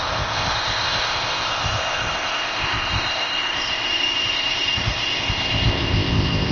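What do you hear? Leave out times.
Electric powered inflator (air pump) running steadily with a whine and a low rumble as it fills an inflatable kayak's chamber with air.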